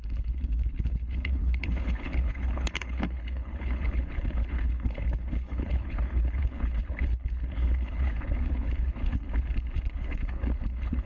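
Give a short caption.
Wind buffeting the microphone of an action camera on a cyclocross bike riding a bumpy, muddy course.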